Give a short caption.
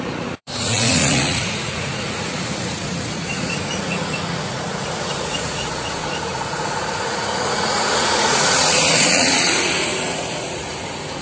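Road traffic passing close by: cars, motorcycles and a bus, their engines and tyres swelling and fading.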